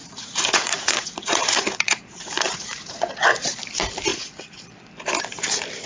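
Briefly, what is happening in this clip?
Clear plastic card sleeve and rigid plastic card holder crinkling and clicking as nitrile-gloved hands slip a thick trading card into them; irregular short rustles and clicks.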